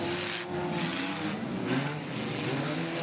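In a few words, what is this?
race car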